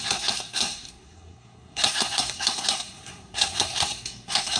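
Airsoft M4 rifle firing in short rapid bursts: about four strings of sharp clacking shots, around eight to ten a second, with brief pauses between them.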